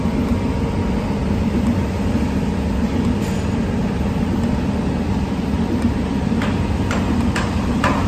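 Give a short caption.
Camless CNC spring forming machine running on 0.3 mm wire: a steady mechanical hum.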